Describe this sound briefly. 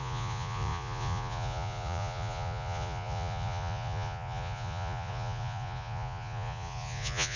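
Mahindra 585 XP Plus tractor's four-cylinder diesel engine running steadily while pulling a seed drill through wet soil.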